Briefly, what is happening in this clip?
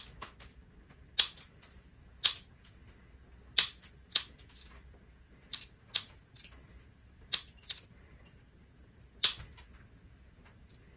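Wheeled mosaic glass nippers nipping small corners off a piece of black stained glass, shaping it round.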